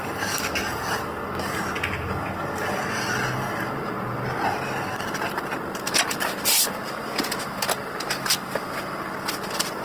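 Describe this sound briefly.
Kitchenware being handled while cooking: a dozen or so sharp clinks and knocks of utensils against dishes and a pan.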